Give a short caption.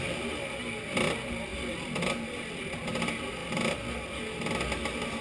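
Several scooter engines idling together in a queue.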